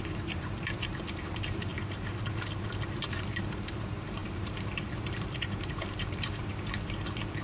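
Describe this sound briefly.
Badgers chewing and crunching food.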